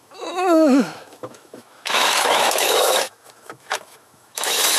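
A short falling whine, then two bursts from a cordless power tool working on engine-bay fasteners, the first about a second long and the second about half a second near the end.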